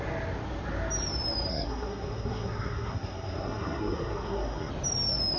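Oriental magpie robin giving two clear, high whistled notes, each sliding slightly down in pitch and lasting under a second, about four seconds apart.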